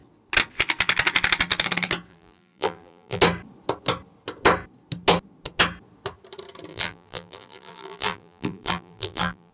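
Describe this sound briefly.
Small neodymium magnetic balls clicking and snapping together as blocks of them are pressed into place, in irregular sharp clicks.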